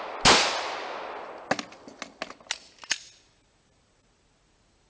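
Two handgun shots about a second apart, each trailing off in a long fading echo, followed by several short sharp ticks.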